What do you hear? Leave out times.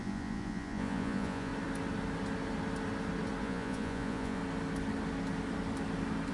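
Steady hum of a powered-up Kondia B-1050 CNC vertical machining center.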